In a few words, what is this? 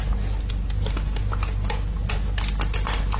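toy electric motor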